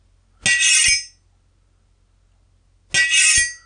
Sound effects > Objects / House appliances
sword small blade slides sound 09202025
slide sword sound inspired by tmnt 2012 or fate stay night heaven feel. recorded from a cleaver slide on a metallic cleaver's flat body.
attack, battle, blade, combat, demonslayer, duel, fate, fight, fighting, karate, katana, knife, kung-fu, light, martialarts, medieval, melee, metal, ninjutsu, samurai, scrape, slide, sword, swords, weapon, weapons